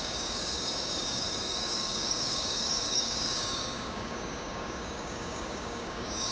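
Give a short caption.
Tokaido Shinkansen N700-series train running past at speed.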